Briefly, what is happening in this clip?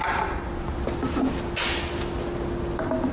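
Knocks, clicks and rattles of a plastic oil bottle and tools being handled at an outboard motor as it is readied for an oil refill.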